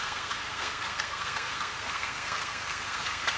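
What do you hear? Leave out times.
Battery-powered TOMY Plarail toy trains running on plastic track: a steady whirr of small motors with the wheels clattering over the track.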